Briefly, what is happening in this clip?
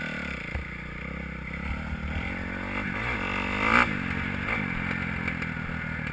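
Motocross dirt bike engine revving up and falling back again and again as the bike accelerates along a rough dirt track, heard from the rider's helmet, with wind rushing over the microphone and knocks from the bumps.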